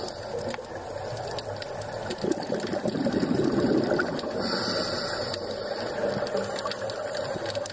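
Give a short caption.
A scuba diver's regulator breathing underwater, heard through the camera housing.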